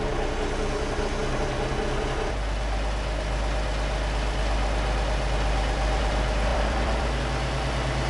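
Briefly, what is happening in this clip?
Rebuilt Cummins 855 Big Cam 14-litre six-cylinder diesel running steadily on an engine dyno, on diesel and still warming up. Its low note changes abruptly a few times.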